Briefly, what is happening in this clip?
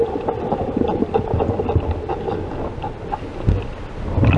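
Underwater sound: a steady hum, a boat motor carried through the water, with scattered clicks and crackles.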